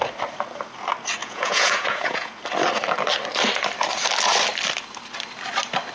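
Small cardboard blind box being handled and torn open, with its plastic wrapper crinkling. The sound is an irregular run of scratchy rustles and sharp taps, with louder crackles about 1.5 and 3.5 seconds in.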